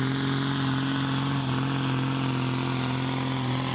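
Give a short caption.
John Deere farm tractors' diesel engines running hard at full load while pulling a weight sled, a loud steady drone with black-smoke-heavy lugging.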